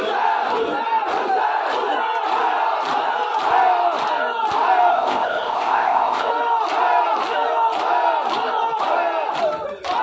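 Large crowd of men shouting and calling out together during matam, over sharp rhythmic chest-beating strikes, a little over two a second.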